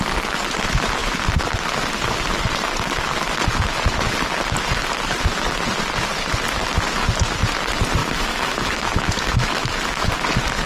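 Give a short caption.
Steady rain falling on a wet concrete road, a constant patter of many small drops.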